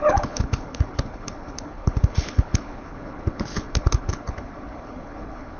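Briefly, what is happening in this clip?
Keys tapped on a computer keyboard as a password is typed in.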